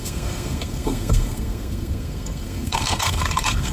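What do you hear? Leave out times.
Low steady hum in a parked car with faint chewing and small handling noises.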